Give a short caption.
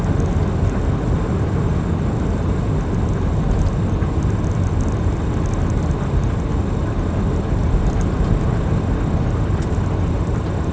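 Steady low engine and tyre rumble of a car driving slowly through town, heard from inside the cabin.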